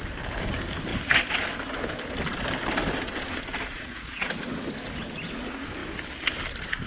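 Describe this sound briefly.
Mountain bike riding down a dirt flow trail: a steady rush of tyre and wind noise, broken by frequent sharp rattles and clacks as the bike goes over bumps.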